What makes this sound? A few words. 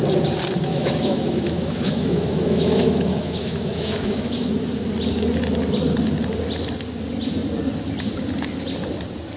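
insects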